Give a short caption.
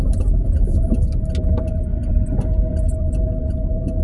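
Car driving slowly, heard from inside the cabin.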